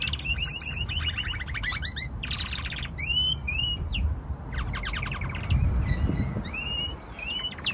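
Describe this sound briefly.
Domestic canaries singing: continuous rapid trills and warbled phrases. A few low thumps are heard.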